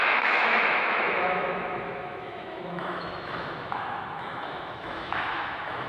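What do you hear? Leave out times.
Table tennis rallies: the ball clicking off the paddles and the table in quick alternation, each hit echoing in a large hall.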